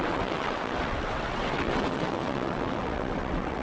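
Ocean surf washing against the shore, a steady rush that swells about two seconds in, with wind buffeting the microphone.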